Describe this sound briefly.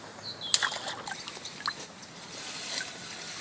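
Water trickling and sloshing with a few small splashes as a small F1 carp is put back into the water of a keepnet.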